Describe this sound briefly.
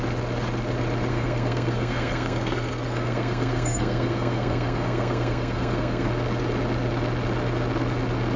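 Round-column drilling machine running steadily, with a constant low hum, as a twist drill bores into a square aluminium block and throws off chips.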